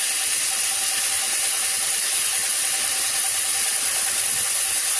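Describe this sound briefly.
Horizontal band sawmill running steadily while its blade saws lengthwise through a log: an even, high hiss over a faint steady whine.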